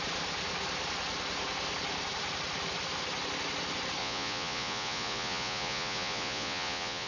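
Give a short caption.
Large vertical band sawmill running steadily as its band blade cuts lengthwise through a big log, a dense mechanical noise.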